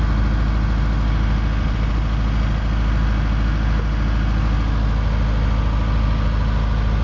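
Mazda Titan truck's diesel engine idling steadily, loud and even.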